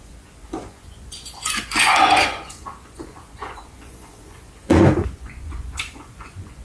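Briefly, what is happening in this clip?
Eating and tableware sounds.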